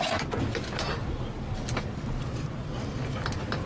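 Hands handling the wires and the plastic CRT tube socket on its circuit board: a short scraping rustle at the start, then a few scattered small ticks and clicks.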